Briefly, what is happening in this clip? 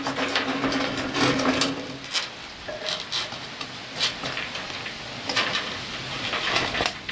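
Repeated knocks, clatters and scrapes of a plastic pipe and a metal drain-snake cable against the concrete walls of a septic tank riser as the cable is fished for and grabbed.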